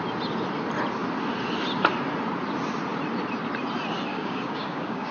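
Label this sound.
ambience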